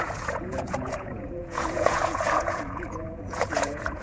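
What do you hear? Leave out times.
Water splashing and sloshing in three bursts as a mesh ring-net trap (china duary) is hauled up through shallow water. A steady low motor hum runs underneath.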